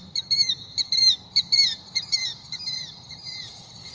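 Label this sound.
bird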